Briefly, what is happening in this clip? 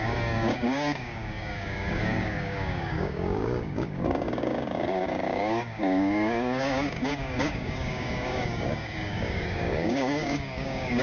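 Honda CR125's two-stroke single-cylinder engine revving hard through the gears on a motocross track, its pitch climbing and dropping again and again as the rider shifts and rolls off, with sharp knocks now and then.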